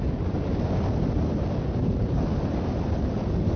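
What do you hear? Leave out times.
Wind noise on the microphone over the steady rumble of railroad tank cars rolling slowly past on the rails.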